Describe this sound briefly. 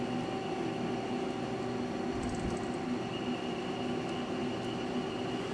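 Haas SL-20 CNC lathe running a G71 stock-removal roughing cycle, turning aluminum bar stock: a steady machine hum with several steady tones, broken by a few short knocks.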